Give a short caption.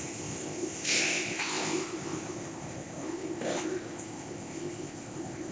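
Steady hum of an EPE foam laminating machine running, with three short swishing rustles as the foam sheet is handled.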